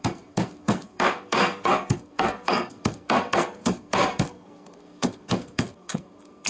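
Stone pestle pounding garlic and hot peppers in a granite mortar: a run of sharp knocks about three a second, with a short pause about four seconds in before a few more.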